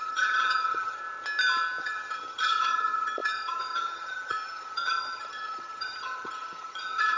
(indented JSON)
{
  "title": "Aglona, Latvia, chimes on Christs Mount",
  "date": "2020-07-30 18:10:00",
  "description": "The chimes on The King's Hill of Christ, near Aglona, Latvia",
  "latitude": "56.12",
  "longitude": "27.04",
  "altitude": "148",
  "timezone": "Europe/Riga"
}